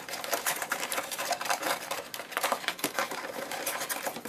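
Corrugated cardboard panels being pushed and slid into the slots of a cardboard chair frame: a dense, irregular run of scraping, rustling and tapping.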